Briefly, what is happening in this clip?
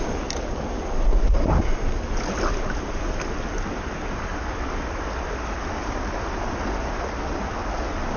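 Shallow stream running over stones, a steady rush of water.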